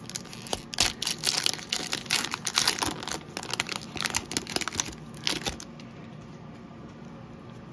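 Shiny foil wrapper of a trading card pack being torn open and crinkled apart by hand, a dense crackling that stops about five seconds in.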